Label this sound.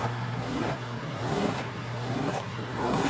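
pad on paint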